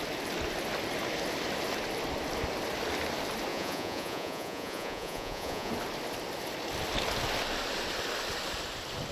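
Rough sea surf washing against a rocky shore: a steady rush of waves.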